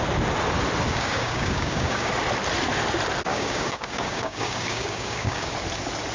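Wind buffeting the microphone over water rushing and splashing past a sailing yacht under way in a fresh breeze. A few sharp clicks and a brief drop-out come a little past halfway.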